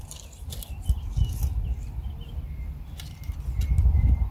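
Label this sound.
wind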